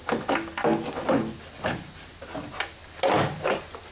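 Plastic windscreen washer bottle being worked free and lifted out of the engine bay: a series of light plastic knocks and scrapes, with a louder scraping clatter about three seconds in.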